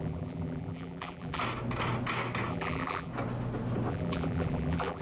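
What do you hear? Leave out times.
Small metal and plastic clicks and rattles as a nut is threaded by hand onto an eyebolt through plastic roof flashing and the flashing is handled. The clicks come in short clusters with pauses, over a steady low hum.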